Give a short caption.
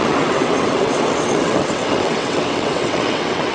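Boeing 737-400 freighter's CFM56 jet engines on landing, a loud rush with a high whine.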